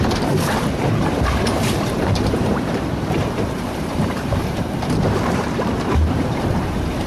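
Wind buffeting the microphone on a small boat at sea, with choppy water slapping irregularly against the hull.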